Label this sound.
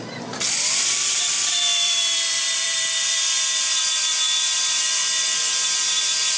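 angle grinder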